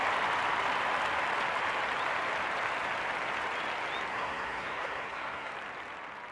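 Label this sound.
applause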